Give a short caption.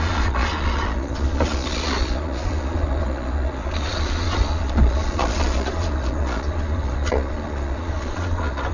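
A steady low rumble with faint rustling, broken by a few light, sharp knocks.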